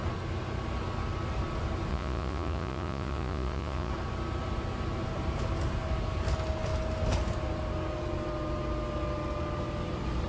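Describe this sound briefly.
Dennis Trident double-decker bus heard from the upper deck while under way: a steady engine and drivetrain drone with faint whines and a few light rattles.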